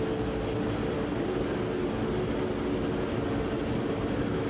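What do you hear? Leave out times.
PP/PET box strapping extrusion line running, its motors and rollers turning: a steady machine hum with a few held tones over an even noise, unchanging throughout.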